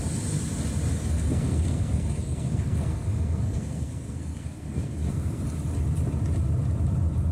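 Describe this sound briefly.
Steady low rumble of road and engine noise inside a car driving on a wet street, with a few brief hisses, one as an oncoming car passes.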